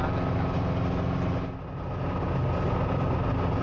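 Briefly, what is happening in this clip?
Cabri G2 helicopter heard from inside the cockpit: its Lycoming piston engine and rotors run in a loud, steady drone with several even tones.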